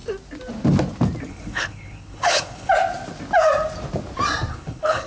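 A woman sobbing in short, falling cries, five in a row in the second half, after a thump about half a second in.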